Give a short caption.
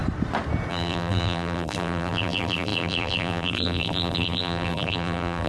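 Small songbirds chirping in short repeated phrases.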